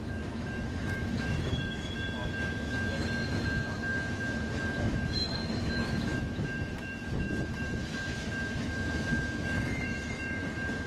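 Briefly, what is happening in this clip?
Iron-ore hopper cars rolling past on the track: a steady rumble and clatter of wheels on rail. A constant high squeal runs throughout.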